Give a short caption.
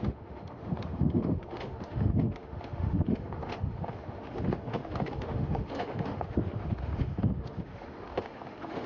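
Pedal go-kart rolling over gravel: a steady crunching rattle of small clicks from the tyres and the kart's frame.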